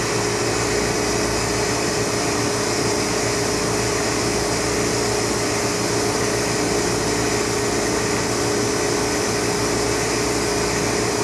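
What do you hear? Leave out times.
Steady hum and whir of a running Oxford Plasmalab 133 ICP380 plasma etch system and its pumps and fans, with a few steady tones held through it.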